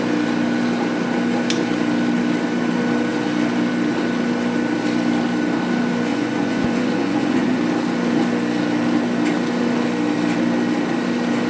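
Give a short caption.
Metal lathe running steadily at low spindle speed during a thread-cutting pass: a single-point threading insert takes a 0.005-inch plunge cut into a metal shaft. Steady machine hum with a few faint clicks.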